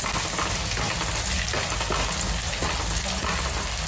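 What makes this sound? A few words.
stir-frying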